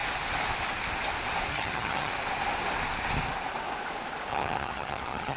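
Rain hitting a metal patio roof: a steady, dense patter.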